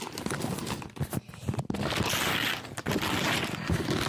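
Wrapping paper crumpling and rustling as a wrapped present is handled up close, with scattered sharp crackles and a louder stretch of rustling about two seconds in.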